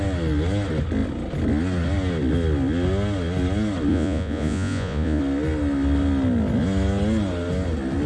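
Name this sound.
engine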